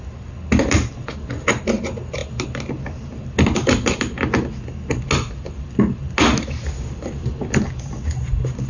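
Worm-drive hose clamp being tightened with a screwdriver onto the vapor canister's hose: irregular small clicks and ticks of the screw and tool, the sharpest one about six and a half seconds in.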